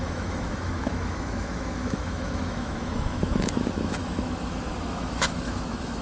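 Steady low outdoor hum with a few short sharp clicks in the second half.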